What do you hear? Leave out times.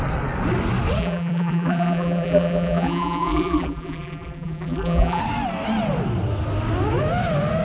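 EMAX Hawk 5 five-inch FPV quadcopter's motors and propellers whining over dense rushing noise.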